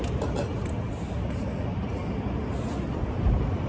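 Steady low outdoor rumble, with one brief louder low bump about three and a half seconds in.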